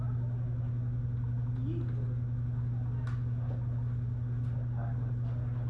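Steady low hum in an emptying classroom, with faint distant voices and a few short clicks over it.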